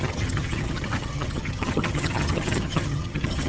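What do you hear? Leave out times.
Mountain bike riding down a dirt flow trail: wind rushing on the microphone grows louder as speed builds, with rapid clicks and rattles from the bike over bumps.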